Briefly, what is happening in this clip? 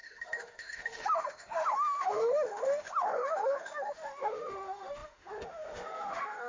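Several hunting dogs baying on wild boar, their voices overlapping in a continuous chorus of howling barks, with brush crackling underfoot.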